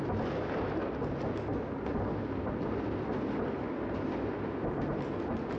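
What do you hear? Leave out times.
Fireworks salute shells fired from salute launcher vehicles, many booms following so closely that they merge into one continuous thunder-like rumble, with sharper cracks here and there.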